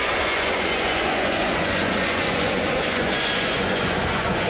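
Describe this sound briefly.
Boeing 737 airliner's twin turbofan engines at takeoff thrust as it lifts off and climbs away.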